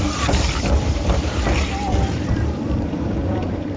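Roller coaster ride heard from an on-ride camera: wind rushing over the microphone over a steady low rumble of the train on its track.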